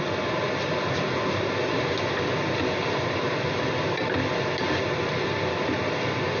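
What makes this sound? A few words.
frying pan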